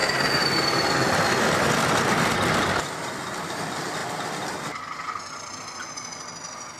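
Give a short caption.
Model train with Pullman coaches running along the layout's track.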